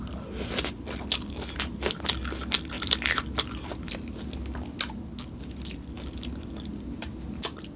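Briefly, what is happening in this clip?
Close-miked chewing and crunching of a crisp Nacho Cheese Doritos taco shell with beef filling, with many sharp, irregular crunches.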